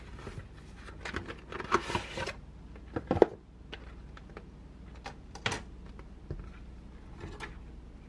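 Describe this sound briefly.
Handling sounds of food packaging and tableware.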